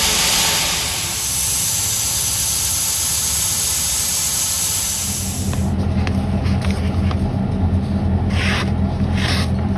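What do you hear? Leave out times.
Workshop electric motor humming steadily, with light scraping strokes.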